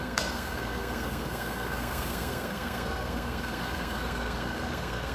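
Steady machine hum, even throughout, with a single light click about half a second in.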